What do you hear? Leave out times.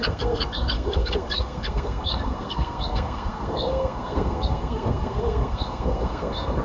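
Birds calling.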